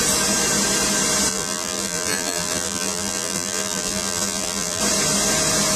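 KitchenAid stand mixer running steadily, its beater creaming margarine and sugar, with a light tap about two and a half seconds in as an egg is cracked on the jug.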